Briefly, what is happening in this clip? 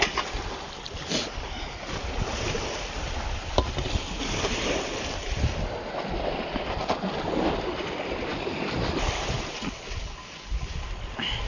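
Sea waves washing on the shore, with wind buffeting the microphone and a low rumble.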